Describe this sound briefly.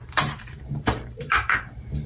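A few sharp clicks and knocks of small objects being handled.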